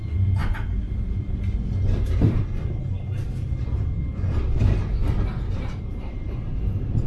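Iyotetsu streetcar running, heard from the cab: a steady low rumble of motors and wheels on the rails, with scattered clicks and knocks as the wheels pass over track joints and curves.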